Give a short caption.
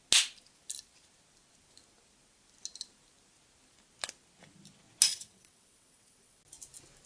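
Victorinox Swiss Champ multitool being handled.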